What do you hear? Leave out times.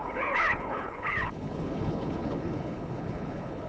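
Gulls calling.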